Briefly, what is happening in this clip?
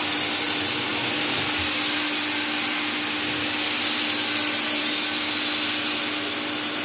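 Metal lathe turning a metal knob.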